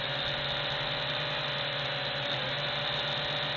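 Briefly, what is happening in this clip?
WLToys Q222G toy quadcopter's motors and propellers running steadily in a hover, a constant whine over a low hum, close on the drone's own onboard camera microphone.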